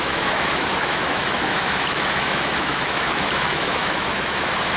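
Sailboat under power: a steady low engine hum under a constant rush of water past the bow.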